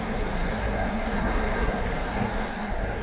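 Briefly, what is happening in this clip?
Kawasaki Ninja 400 parallel-twin engine heard while riding, under heavy wind rush.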